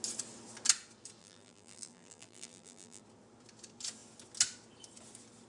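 Adhesive tape being pulled and torn from the roll and pressed down around a wooden screen-printing frame: a series of short crackling rips, the loudest about a second in and again about four and a half seconds in.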